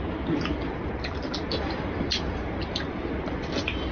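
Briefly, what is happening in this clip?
Eating by hand: irregular sharp clicks and wet smacks of chewing, with fingers squishing rice through a thin spinach curry on a plate, over a steady low hum.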